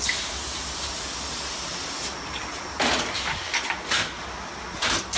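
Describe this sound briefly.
CMAF03-2 automatic Nespresso-compatible capsule fill-and-seal machine running.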